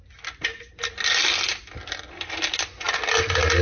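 Magnesium tablets rattling in a supplement bottle as the cap is twisted off and pills are shaken out: a burst of rattling about a second in and another near the end.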